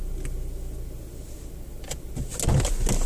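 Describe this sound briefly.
Car cabin sound as the car is turned around at low speed: a low, uneven engine and road rumble.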